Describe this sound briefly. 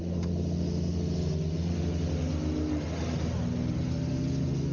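Snowmobile engines running and revving.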